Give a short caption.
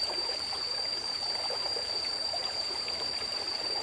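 Stream water running steadily.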